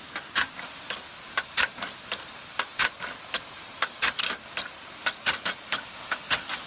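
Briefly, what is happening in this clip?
Nelson SR150 big-gun irrigation sprinkler running: a steady hiss of the water jet.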